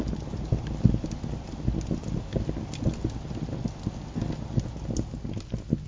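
Wood campfire crackling faintly under a kettle: scattered small pops and ticks at an uneven pace.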